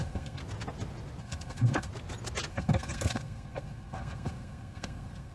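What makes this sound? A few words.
folding chair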